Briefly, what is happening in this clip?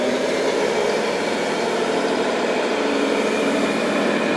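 Radio-controlled model trucks driving in sand, their motors whining and rising and falling in pitch with the throttle over a steady hum.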